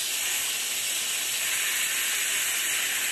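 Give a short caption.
Pressure cooker venting steam through its vent as the whistle weight is lifted with a spoon, letting out the leftover pressure. Two short hisses.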